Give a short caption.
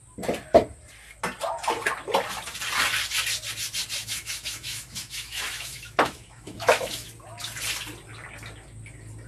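Water splashing in a small bathing room.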